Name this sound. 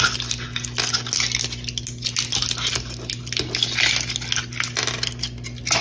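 packaging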